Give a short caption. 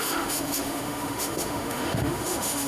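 Felt-tip marker hatching on paper.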